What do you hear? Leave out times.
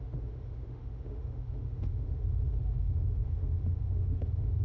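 Domestic cat purring steadily while being stroked, a low, rapidly pulsing rumble.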